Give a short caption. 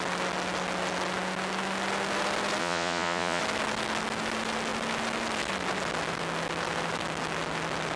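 Turbocharged racing car's engine heard from the open cockpit under heavy wind rush.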